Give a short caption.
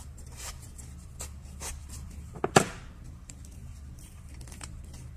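A green pomegranate being broken open by hand: irregular crackles, snaps and tearing as the rind and inner membranes split.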